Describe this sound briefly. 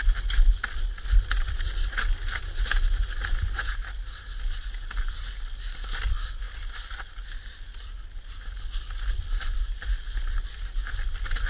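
Electric mountain bike descending a dirt trail at speed: steady wind rumble on the mounted camera's microphone, with the bike rattling and clattering over the bumpy ground and sharp knocks from hits.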